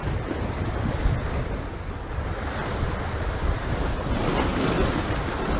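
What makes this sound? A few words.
waves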